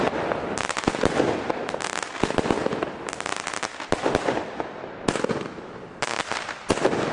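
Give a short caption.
Nico 'Kapstadt' fireworks battery firing.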